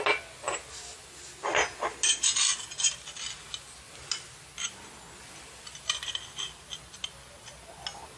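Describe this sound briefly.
Small metal parts handled on a tabletop while a black metal pan-and-tilt servo bracket is put together: scattered light clicks and clinks of screws, nuts and bracket plates.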